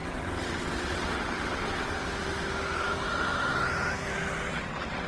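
Steady rushing hiss of air forced through a freshly repacked Yamaha YZ125 exhaust silencer, blowing dust and smoke out of the tip. A thin whine rises about three seconds in and drops back near the end.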